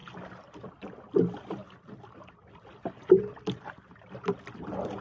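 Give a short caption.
Water slapping and knocking against the hull of a small outrigger boat on open sea.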